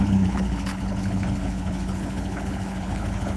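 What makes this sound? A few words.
car engine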